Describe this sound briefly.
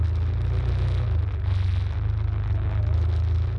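Arctic Cat ATV engine running while riding, a loud steady low drone with a fainter whine that rises and falls with the throttle.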